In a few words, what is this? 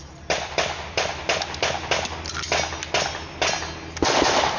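handgun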